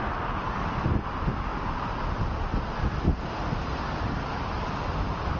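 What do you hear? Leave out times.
Steady noise of city road traffic with a gusty low rumble of wind on the microphone.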